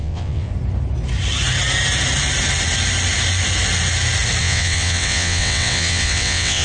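JJRC toy quadcopter's four small electric motors and propellers spinning up about one and a half seconds in, then a steady high whine as the drone sits running on the ground, over a low rumble.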